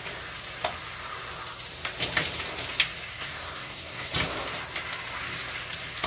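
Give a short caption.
Shower water running in a steady hiss, with irregular sharp taps and splashes throughout.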